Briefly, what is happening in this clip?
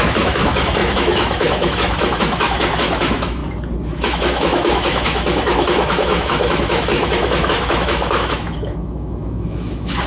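Lemon poppy seed dressing sloshing in a lidded glass mason jar shaken hard by hand, a rapid, even sloshing rhythm.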